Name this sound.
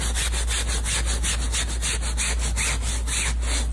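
scrub brush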